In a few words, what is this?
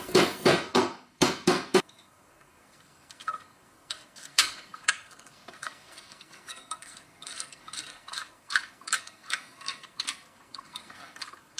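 hammer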